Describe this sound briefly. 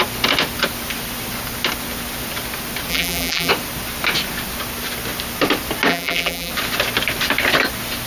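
Irregular sharp clicks and light plastic knocks as a screwdriver works loose the plastic front grille of a Jeep Grand Cherokee, with a faint steady hum underneath.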